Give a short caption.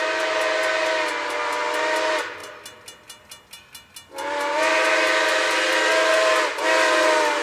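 Grand Trunk Western six-chime steam whistle on Black River & Western locomotive No. 60, blowing a series of long chord blasts with a couple of short toots in between. Each blast sags slightly in pitch as it cuts off.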